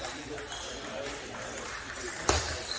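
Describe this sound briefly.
Table tennis rallies: the ball clicking off paddles and the table.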